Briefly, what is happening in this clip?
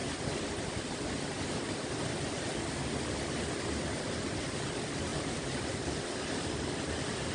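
Tall mountain waterfall pouring down a rock face into a pool.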